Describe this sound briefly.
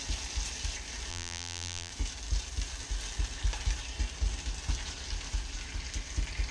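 Bhuna masala sizzling in hot ghee in a small saucepan, stirred with a wooden spatula that knocks and scrapes against the pan.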